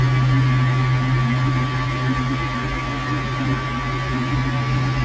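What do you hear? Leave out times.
A steady low electrical hum, with a faint thin high tone held above it.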